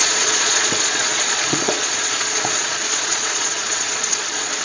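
Grated tomato and sofrito sizzling in a frying pan, a steady frying hiss that eases a little as it goes, with a few faint clicks.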